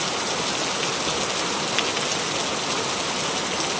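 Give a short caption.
Heavy rain falling steadily: a dense, even hiss with scattered sharper drop hits.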